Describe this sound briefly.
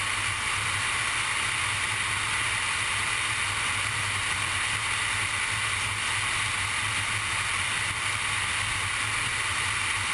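Steady road and wind noise of a vehicle cruising at highway speed, with a constant low drone underneath.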